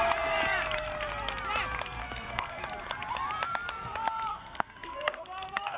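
Voices cheering a goal: one long drawn-out shout that slowly falls in pitch and fades out about two and a half seconds in, with other shorter yells over it and scattered claps.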